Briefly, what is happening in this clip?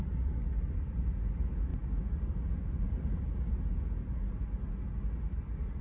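Road noise heard from inside a moving car.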